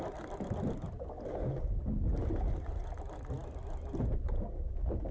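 Wind buffeting the microphone aboard a small boat at sea: a loud, uneven low rumble, with water noise around the hull.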